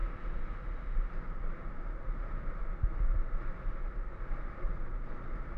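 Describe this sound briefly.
Wind rushing over the microphone of a camera mounted on a moving bicycle, with a low, fluttering rumble, and the steady hum of the tyres rolling on a concrete road beneath it.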